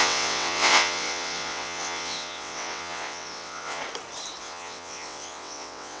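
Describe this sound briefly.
Garden outdoor ambience: a steady soft hiss with scattered short, high bird chirps.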